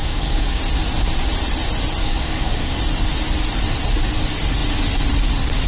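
Car driving on a highway ramp, heard from inside the cabin: a steady low rumble of road and tyre noise.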